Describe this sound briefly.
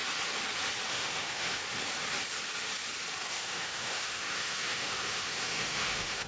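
Chopped onions and ground meat sizzling as they fry in a pot and are stirred with a wooden spatula.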